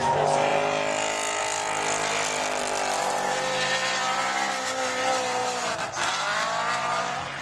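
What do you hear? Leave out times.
Drift car's engine held at high revs while the car slides with tyre noise.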